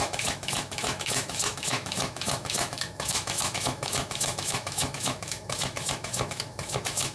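A tarot deck being hand-shuffled: a quick, even patter of cards slapping together, about four a second.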